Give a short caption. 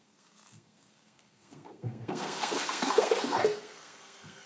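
Shavette straight razor scraping through beard hair in short, faint rasping strokes.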